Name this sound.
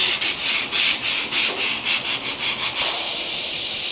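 sandpaper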